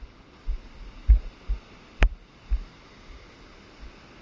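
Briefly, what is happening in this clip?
Steady rush of falling water from a waterfall, under irregular low thumps from footsteps and bumps to a body-worn action camera.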